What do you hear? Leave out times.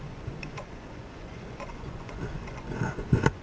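Steady low background noise with scattered light ticks.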